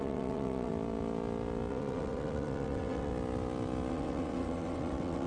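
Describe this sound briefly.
Motorcycle engine heard while riding.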